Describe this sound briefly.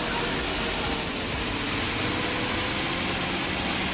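KSRTC bus engine running with road noise, heard from inside the driver's cab.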